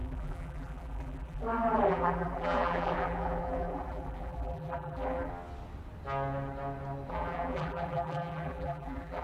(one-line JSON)
{"title": "UCSB 22 Parking Lot, Santa Barbara, CA 93117美国 - Instrument Playing In Front Of School Parking Lot by Peixuan Liu", "date": "2019-10-18 15:20:00", "description": "Every time when I walk pass the passing lot, there are instruments playing. This time is the horn sound, with the bicycle, skateboards, people talking, and gull sound.", "latitude": "34.41", "longitude": "-119.85", "altitude": "17", "timezone": "America/Los_Angeles"}